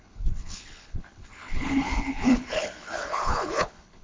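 Wooden sliding pizza peel scraping and rubbing across a floured countertop in a series of uneven strokes as it is worked under a pizza.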